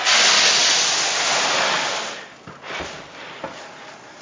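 Roasted coffee beans poured out in a sudden rushing rattle that fades over about two seconds, followed by a shorter, quieter pour about three seconds in.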